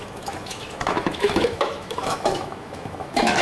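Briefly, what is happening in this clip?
Diced daikon radish chunks scraped off a wooden cutting board with a knife and dropped into a plastic blender jar, with irregular knocks and clatter.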